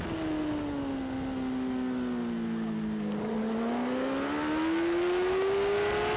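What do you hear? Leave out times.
Onboard sound of a Kawasaki ZX-10R inline-four superbike engine at high revs under racing throttle.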